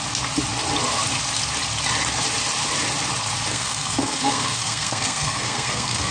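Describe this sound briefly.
Sliced onion and chopped hot pepper sizzling in hot oil in a frying pan, stirred with a wooden spoon, with a few knocks of the spoon against the pan and bowl.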